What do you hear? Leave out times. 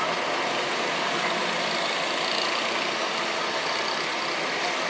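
Steady din of morning street traffic, with motor vehicles running along the road.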